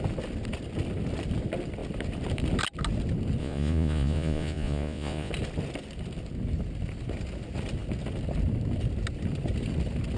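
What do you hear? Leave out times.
Downhill mountain bike running over a rocky dirt trail, heard from a helmet-mounted camera: a constant rush of wind and tyre noise with the bike rattling over rocks.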